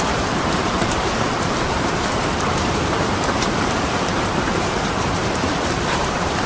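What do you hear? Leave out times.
Steady rain falling, with scattered sharper ticks of single drops.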